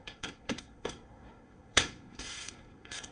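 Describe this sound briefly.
Hand socket ratchet clicking in irregular runs as 10 mm crankcase bolts are loosened on a motorcycle engine, with a few louder sharp metal knocks among the clicks.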